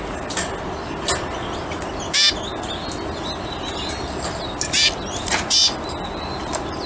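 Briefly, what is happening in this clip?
Zebra finches giving short, separate calls, about eight in all.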